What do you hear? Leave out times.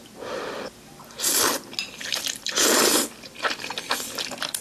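A person slurping and chewing jjajang ramyeon (black-bean-sauce instant noodles) with close-up eating sounds.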